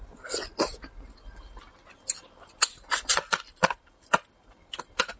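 Close-miked eating sounds from a spicy braised fish: wet lip smacks, sucks and clicks as the flesh is bitten and picked off, about a dozen sharp, irregular ones, most crowded in the middle.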